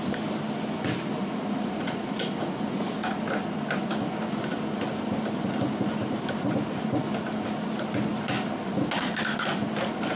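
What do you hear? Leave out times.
Irregular small clicks and taps of hand tools and small parts being handled while assembling an RC truck kit's suspension.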